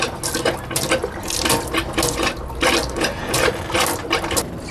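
Galley foot pump worked in quick strokes, about three a second, each sending a spurt of water from the sink's pump spout, over the steady run of the faucet into a stainless steel sink; the pumping stops near the end. The boat's freshwater tanks are being pumped empty.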